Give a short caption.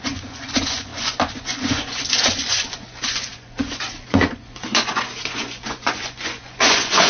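A 2018 Bowman's Best cardboard hobby box being opened by hand and its foil-wrapped trading card packs pulled out and handled: irregular crinkling, rustling and light tapping of foil and card stock.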